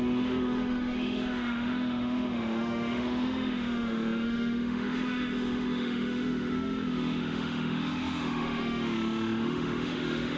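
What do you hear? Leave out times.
Modified Ford diesel pulling tractors at full throttle, dragging a weight sled, with a steady high-revving engine note.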